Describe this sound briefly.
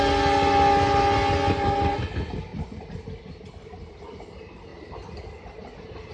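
Indian Railways diesel locomotive horns.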